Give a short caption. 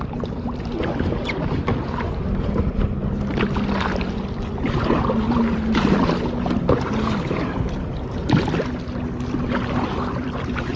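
Kayak paddles splashing and dripping in rhythm as a tandem sit-on-top kayak is paddled across open bay water.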